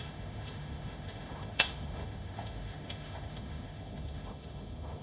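Breaded pork cutlets frying in oil that is not yet very hot: a faint hiss with scattered light clicks and pops, the sharpest about two seconds in.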